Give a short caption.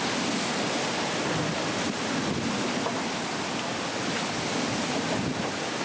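Sea breaking white and rushing along the hull of a sailing ship driving through heavy seas, with strong wind buffeting the microphone. A steady rush of water and wind that swells and eases as the waves pass.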